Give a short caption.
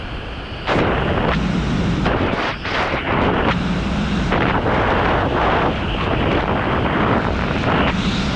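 Freefall wind rushing and buffeting over the camera's microphone.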